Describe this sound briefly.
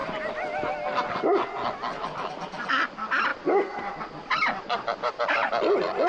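A flock of domestic geese honking repeatedly in short calls, often several in quick succession.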